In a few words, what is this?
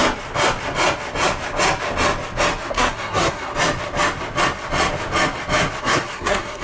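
hand saw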